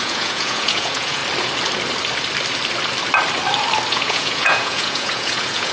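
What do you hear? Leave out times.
Steady heavy rain pouring down.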